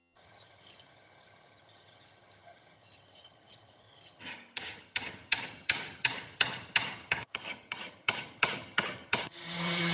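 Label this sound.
orbital sander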